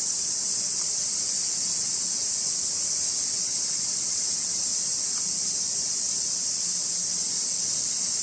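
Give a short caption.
Steady, hissing chorus of summer cicadas, high-pitched.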